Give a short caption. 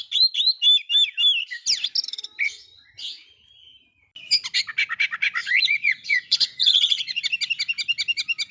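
Male Oriental magpie-robin singing loudly in about five bursts of rapid, varied, whistled and chattering phrases, separated by short pauses.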